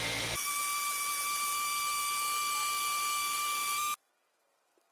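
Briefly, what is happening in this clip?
Bench grinder spinning a cloth buffing wheel.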